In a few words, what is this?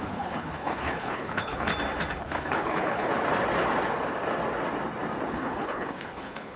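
streetcar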